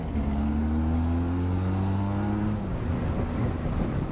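Motorcycle engine accelerating under way, its pitch climbing steadily, then dropping off about three seconds in, after which rough wind and road noise take over.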